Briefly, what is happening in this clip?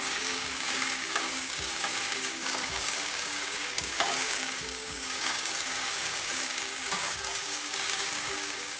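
Chopped okra frying in hot mustard oil in a metal kadhai, a steady sizzle, with a spatula stirring the pieces and scraping across the pan now and then.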